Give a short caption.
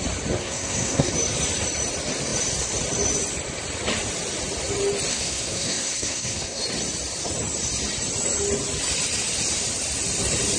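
MEMU electric commuter train running on the rails, heard from aboard as it comes into a station.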